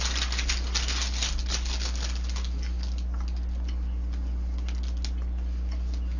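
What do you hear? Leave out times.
Dense crackling clicks from a snack being eaten close to the microphone, in two spells.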